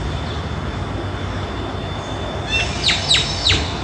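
A bird gives three quick, sharp calls, each sweeping down in pitch, about three seconds in, over a steady low background rumble.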